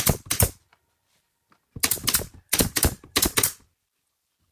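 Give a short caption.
Pneumatic nail gun firing nails into wooden slats: sharp cracks in quick runs of several shots, with short pauses between the runs.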